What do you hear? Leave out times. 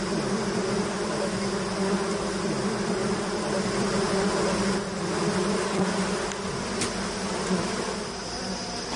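A colony of small wild honey bees buzzing in a steady, low hum around their disturbed comb.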